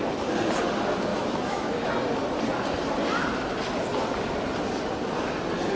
Mitte, Berlin, Germany - u bahn